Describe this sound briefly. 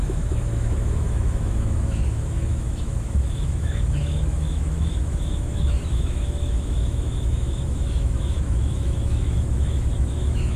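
Insects chirping in runs of quick, evenly spaced high pulses that stop and start again several times, over a steady low rumble.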